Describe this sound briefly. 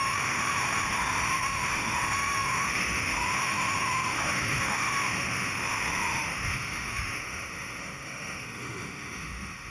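Kawasaki Ultra 300LX jet ski, its supercharged four-cylinder engine, running at high speed with loud rushing wind and water.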